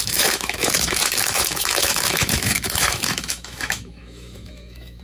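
Foil wrapper of a Panini Prizm football trading-card pack crinkling and tearing as it is ripped open and the cards are pulled out, dense crackly rustling for about three and a half seconds.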